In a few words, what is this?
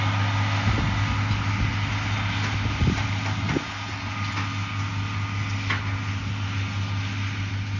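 tractor engine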